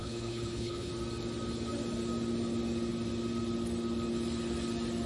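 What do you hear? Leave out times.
Hydraulic power unit of a scrap metal baler running, a steady machine hum with constant tones over it.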